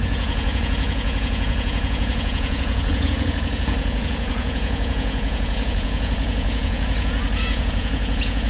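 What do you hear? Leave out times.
Suzuki Inazuma GW250's 248 cc parallel-twin engine running steadily at low speed, with a deep rumble.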